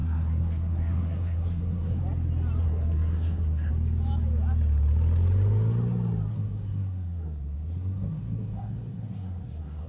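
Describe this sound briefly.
Busy city street noise with a loud amplified low voice, likely a street performer, rising and falling in pitch and holding long notes.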